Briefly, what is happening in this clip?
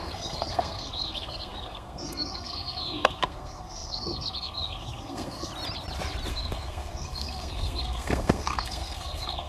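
Small birds chirping in repeated short falling phrases.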